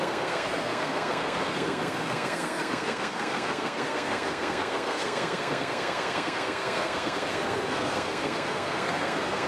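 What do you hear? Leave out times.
Freight train of tank cars and covered hoppers rolling past close by at speed: a loud, steady din of steel wheels on rail.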